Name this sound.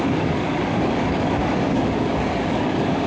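passenger train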